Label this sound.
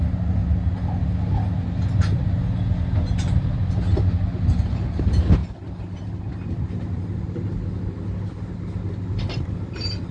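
machine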